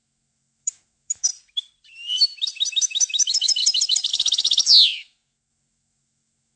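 European goldfinch singing: a few short high call notes about half a second in, then a fast twittering phrase of rapidly repeated notes lasting about three seconds that ends in a falling note.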